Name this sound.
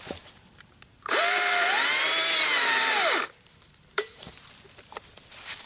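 chainsaw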